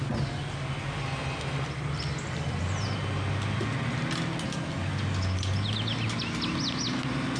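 Birds chirping, with quick falling chirps in a couple of runs, over a low steady hum, and one sharp click about half a second in.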